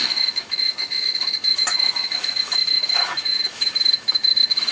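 Ecotest Terra-P dosimeter chirping for each count, a high beep so rapid it runs together into a near-steady tone and breaks into separate quick beeps in the second half. The fast chirp rate is the sign of strong gamma radiation coming off the radium-painted dials, over 100 microsieverts an hour.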